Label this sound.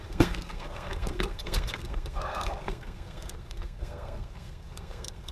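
breathing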